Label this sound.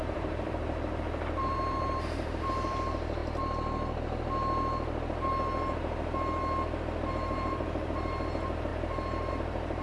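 truck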